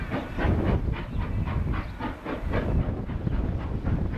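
GWR Manor class 4-6-0 steam locomotive working hard up a bank with a heavily loaded train, its exhaust barking in fast, even beats, about four to five a second, over a deep rumble.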